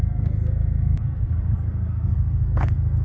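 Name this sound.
voices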